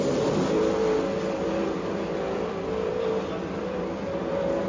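Small electric atta chakki (flour mill) on a 3-in-1 chaff-cutter machine, running and grinding grain into fine flour: a steady motor hum under a dense grinding noise. It jumps suddenly louder just after the start and then holds steady.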